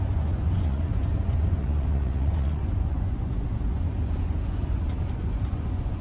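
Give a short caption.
Mercedes-Benz O814 minibus with a Plaxton Beaver 2 body, heard from inside the saloon while on the move: a steady low diesel drone and road rumble, with a few light rattles from the bodywork.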